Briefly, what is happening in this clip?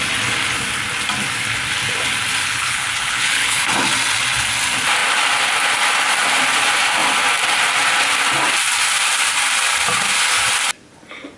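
Spicy red sauce sizzling in a frying pan as fish cake strips are stir-fried in it with a wooden spoon, the spoon clicking and scraping against the pan.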